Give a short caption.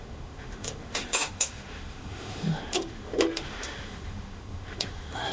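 Scattered small metallic clicks and light taps as a small metal key works the adjusting screw in a planer thicknesser's cutter block, setting one blade's height.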